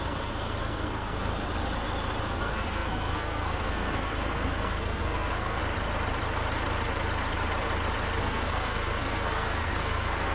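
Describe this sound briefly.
The 1932 Ford Model B's four-cylinder engine idles steadily as it warms up on a cold day.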